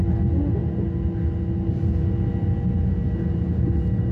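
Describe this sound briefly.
Long Island Rail Road commuter train running along the tracks, heard from inside the passenger car: a steady low rumble of wheels and running gear with a faint steady hum over it.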